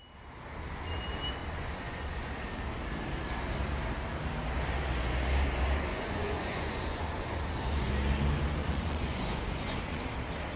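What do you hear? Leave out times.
Steady city street-traffic noise with a deep rumble.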